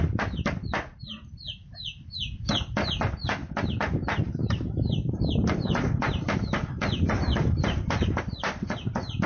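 Meat cleaver chopping raw pork into mince on a wooden chopping block, about five sharp knocks a second, with a short pause about a second in. Chicks peeping in quick high falling chirps can be heard through the pause.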